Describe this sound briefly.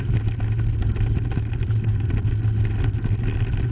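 Mountain bike rolling over a loose dirt and gravel trail, heard from a handlebar-mounted camera: a steady low rumble of wind and tyre noise with constant small clicks and rattles.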